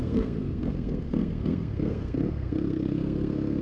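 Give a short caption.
Dirt bike engine heard from the rider's helmet, running hard with its revs repeatedly climbing and dropping back as it is ridden along a dirt road.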